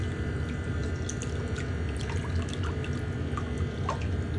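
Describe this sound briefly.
Small scattered clicks and scrapes of a stainless-steel cuticle pusher working under and around toenails, over a steady low hum.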